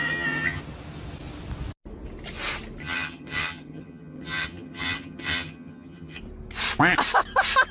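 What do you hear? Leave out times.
A grey cat gives one long meow, falling slightly in pitch.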